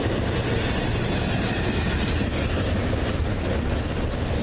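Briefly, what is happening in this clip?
Double-stack intermodal container cars of a freight train rolling past at speed: a steady rumble and rattle of steel wheels on the rails.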